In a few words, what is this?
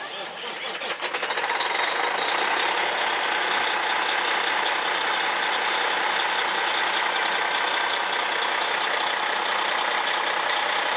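truck engine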